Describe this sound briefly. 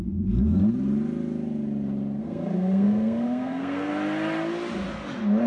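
Alfa Romeo GTV's 3.0 V6 'Busso' through a custom stainless straight-through exhaust: idling steadily.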